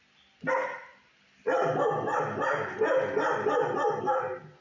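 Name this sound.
dog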